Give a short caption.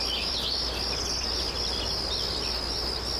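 A steady, high-pitched chirring of insects, pulsing rapidly without a break, with scattered short bird chirps over it.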